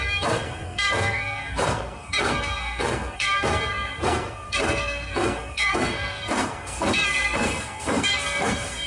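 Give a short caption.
Narrow-gauge steam locomotive No. 12 pulling away.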